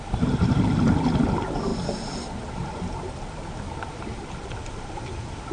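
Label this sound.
scuba bubbles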